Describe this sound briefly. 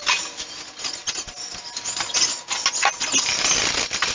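Hand-cleaning a kitchen: a cloth wiping and squeaking over the stove's glass and steel surfaces and the counters, with scattered light clicks and clinks of things being handled.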